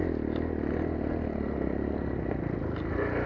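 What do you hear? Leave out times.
Motoland XR 250 enduro motorcycle's single-cylinder four-stroke engine running under way on snow, its pitch rising and falling with the throttle.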